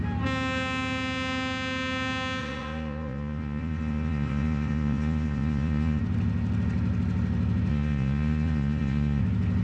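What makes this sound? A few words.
diesel locomotive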